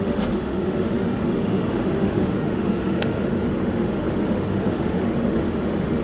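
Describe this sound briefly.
Car driving at speed on a sealed country road: steady tyre and engine road noise heard from inside the cabin.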